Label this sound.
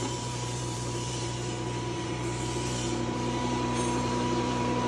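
grinding machine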